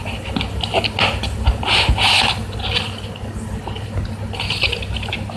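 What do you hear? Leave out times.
Paper and card rustling and crinkling as a paper-wrapped gift box is handled and opened out.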